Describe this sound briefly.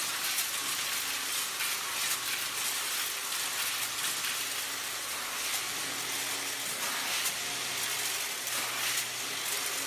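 Frozen-bean packing line with a multihead weigher and conveyors running: a steady, loud factory din with a constant low hum and a dense rattle of machinery.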